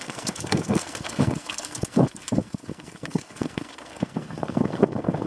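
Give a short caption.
Downhill mountain bike rattling and clattering over a rocky trail at speed, with irregular hard knocks as the tyres strike rocks, over a rushing haze of wind on the microphone.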